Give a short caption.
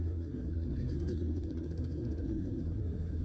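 Can-Am Commander side-by-side's V-twin engine running steadily as it drives slowly over gravel, heard from the driver's seat as a low, even drone.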